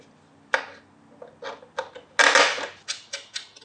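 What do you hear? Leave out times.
Sporadic knocks, taps and clicks as a plywood chair backrest and its steel flat-bar frame are handled and fitted together, with quiet gaps between them.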